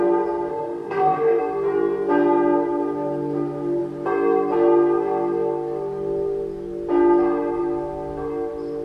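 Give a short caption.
Four swinging church bells of hard cast iron, cast by Weule in 1949 and tuned d', f', g' and b', ringing together in a partial peal.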